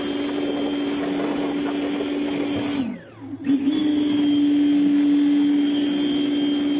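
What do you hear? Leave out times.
Pressure washer running: a steady motor hum under the hiss of the water jet spraying on the metal seeder discs.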